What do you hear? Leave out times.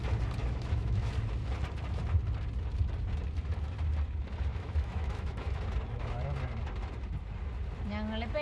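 Heavy rain falling on a car's roof and windshield, heard from inside the cabin, a dense steady patter of drops over the low rumble of the moving car.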